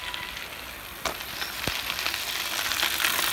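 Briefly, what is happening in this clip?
A wheeled vehicle passing close by.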